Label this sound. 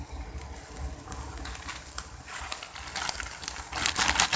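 plastic packet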